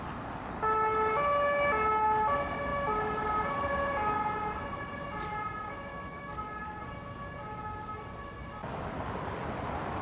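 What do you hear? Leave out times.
French police two-tone sirens sounding as an escort convoy passes, the notes alternating between two pitches with more than one siren overlapping.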